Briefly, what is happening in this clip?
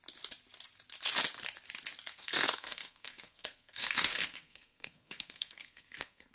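Foil booster-pack wrapper crinkling and tearing as it is opened by hand.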